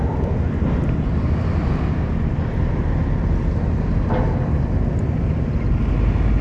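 Wind buffeting the action camera's microphone, a steady low rumble, with a brief faint click about four and a half seconds in.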